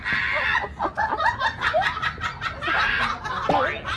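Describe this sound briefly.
A person laughing hard in fast, high-pitched cackles.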